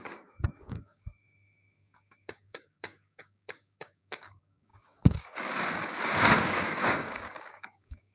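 A few handling knocks, then a run of light taps about three a second, then a sharp knock and a large clear plastic bag crinkling loudly for about two and a half seconds near the end.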